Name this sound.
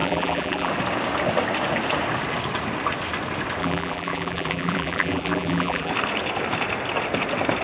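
running water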